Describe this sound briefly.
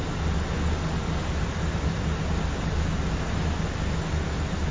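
Steady cabin noise of a jet airliner in flight: a constant low hum of engines and airflow, with a faint thin high tone above it.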